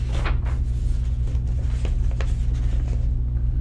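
A paperback picture book being handled and its page turned: a few soft paper rustles and taps in the first three seconds, over a steady low hum.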